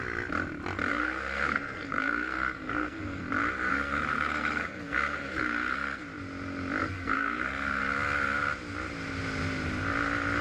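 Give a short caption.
Suzuki LTZ 400 quad's single-cylinder four-stroke engine being ridden hard on a dirt trail, revving up and down continually as the rider works the throttle.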